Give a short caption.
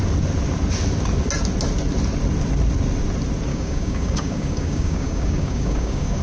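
A pot of fish and tomato soup boiling with a steady low rumble.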